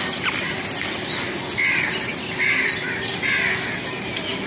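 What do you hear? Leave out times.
Scattered short bird calls and chirps, some harsh and crow-like, over a steady background of outdoor rural ambience.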